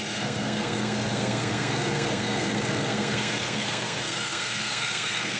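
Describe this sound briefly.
Vertical bandsaw cutting through aluminum bar stock: a steady motor hum under the hiss of the blade biting the metal.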